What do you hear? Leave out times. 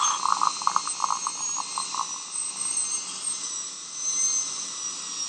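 High-speed dental handpiece whining as its bur cuts the shoulder of a crown preparation on a front tooth, in high-pitched tones that waver slightly.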